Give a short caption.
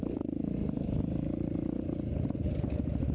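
KTM 690's single-cylinder four-stroke engine under hard riding on a dirt track, heard close up from the bike, its revs easing and picking up again several times.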